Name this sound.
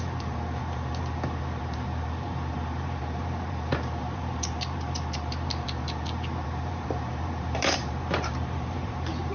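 mahjong tiles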